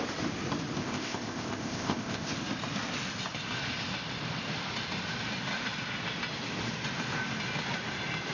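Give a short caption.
Freight train behind a VL10U two-section electric locomotive rolling past, with a continuous rumble and clatter of wheels over the rail joints and some high wheel squeal.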